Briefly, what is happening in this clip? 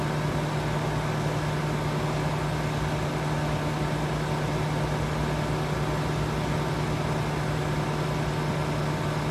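Trane XR central air conditioner's outdoor condenser unit running steadily: a constant low hum under the even rush of the spinning condenser fan.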